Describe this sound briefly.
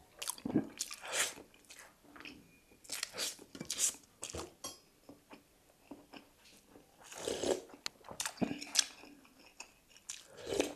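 Close-up eating sounds: wet chewing and lip-smacking on tender boiled beef and rice, in short irregular clicks and smacks.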